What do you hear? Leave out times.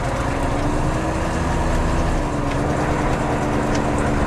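Fishing boat's engine and deck machinery running with a steady low hum, with a few sharp clicks and knocks from gear on deck.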